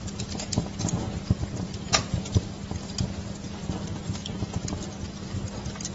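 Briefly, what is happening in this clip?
Wood fire crackling: irregular sharp pops and snaps, a few louder than the rest, over a faint steady low hum.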